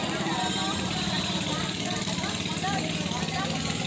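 Crowd chatter, many people talking at once, over the steady low hum of an engine running.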